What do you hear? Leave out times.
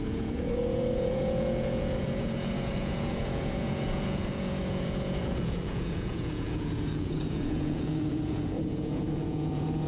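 Sport motorcycle engine heard while riding, its pitch rising and falling again and again with throttle and gear changes, over a steady rush of wind.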